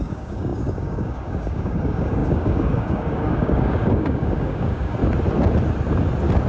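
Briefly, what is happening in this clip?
Bus engine and tyre noise, a steady rumble heard from inside the bus, growing louder as the bus drives into a road tunnel.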